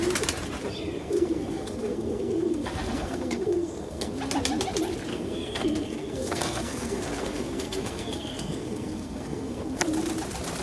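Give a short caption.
Domestic pigeons cooing continuously in a low, wavering drone, with occasional short clicks and a few faint high chirps.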